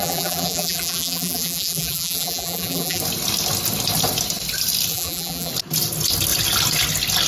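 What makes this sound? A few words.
kitchen tap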